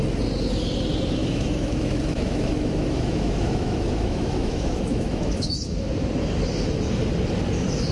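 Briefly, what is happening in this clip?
Onboard sound of a go-kart lapping an indoor track: its engine running hard close to the microphone, with short falling tyre squeals in the corners several times.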